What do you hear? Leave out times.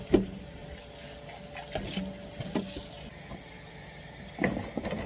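Kitchen tap running into a stainless steel sink during hand dishwashing, with scattered clinks and knocks of cups and dishes against the sink.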